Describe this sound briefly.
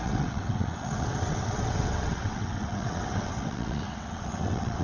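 Diesel engines of a Caterpillar 950 wheel loader and a Volvo wheeled excavator running as the machines dig and move dirt.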